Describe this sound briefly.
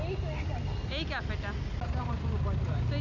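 Street traffic: a vehicle engine running with a steady low hum, with scattered voices talking over it.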